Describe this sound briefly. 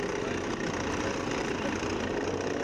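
Armoured military vehicle engines running steadily, a continuous deep engine hum.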